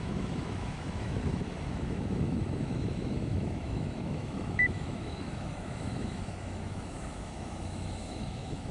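Bell 407 helicopter hovering low, its turbine and rotor running in a steady, fluctuating rumble with a faint high whine above it. A single short, high chirp cuts through about four and a half seconds in.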